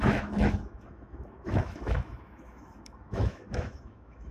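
Sixth-generation Hong Kong double-deck tram's wheels clacking over rail joints: paired knocks, about one pair every second and a half, over a low running rumble.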